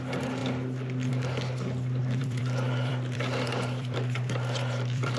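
A steady low electrical-sounding hum runs under scattered light clicks and rustles, like something being handled.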